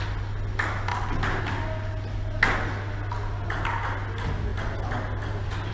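Table tennis rally: the ball clicking off the paddles and bouncing on the table in a quick, even back-and-forth, about two hits a second, with one sharper hit about two and a half seconds in. A steady low hum runs underneath.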